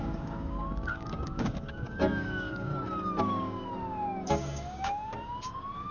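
Ambulance siren sounding a slow wail: its pitch rises over about two seconds, falls back over about two more, then rises again.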